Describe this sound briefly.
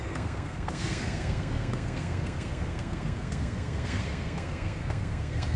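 Steady low rumble through an underground car park, with two brief hissing swells and a few faint clicks.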